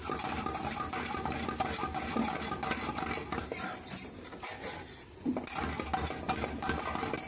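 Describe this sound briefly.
Metal spoon stirring and scraping desiccated coconut, onion and cumin seeds around a hot oiled frying pan, with a light sizzle from the frying.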